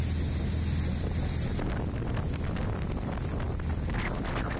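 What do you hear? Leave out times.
Wind blasting across the microphone over the steady drone of a ferry's engine and water rushing past the hull.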